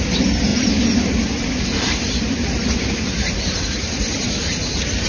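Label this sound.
bird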